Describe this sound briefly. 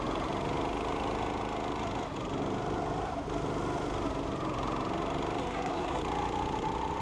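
Go-kart engine heard from on board, its revs rising and falling continuously as the kart is driven through corners.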